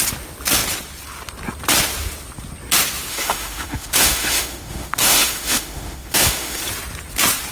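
A blade slashing through grass and weeds in sharp swishes, about one stroke a second.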